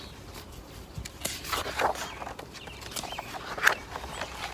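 Pages of a hardcover picture book being turned and handled: a few soft paper rustles and flips, the sharpest about four seconds in.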